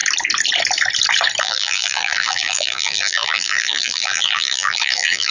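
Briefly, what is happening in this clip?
Small forest stream babbling and trickling steadily, a mostly high-pitched splashing with its low end thinned out by noise reduction.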